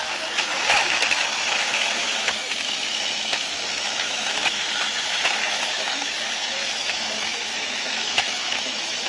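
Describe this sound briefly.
Motorized toy train running on plastic track, heard close up from on board: its small electric motor and gears whirring with a steady rattle, with many small clicks along the way.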